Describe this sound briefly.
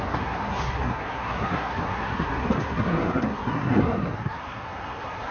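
Road traffic running steadily.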